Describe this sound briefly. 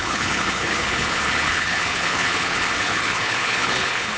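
2006 Buick Rendezvous V6 running on gasoline vapor drawn from a homemade vaporizer, with its fuel shut off, revving with the pedal held down while air rushes into the intake.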